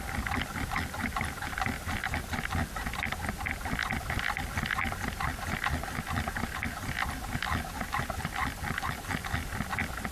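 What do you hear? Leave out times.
Underwater sound picked up by a camera towed through the river behind a trolled jig.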